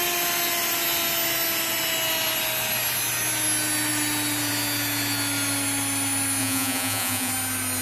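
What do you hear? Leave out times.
Washing machine universal motor spinning at very high speed under a TDA1085C tachogenerator speed controller, a loud whine that slowly falls in pitch.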